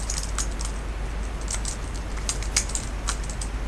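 Computer keyboard typing: a run of irregular, fairly quiet key clicks as the word 'Temperature' is typed, over a steady low hum.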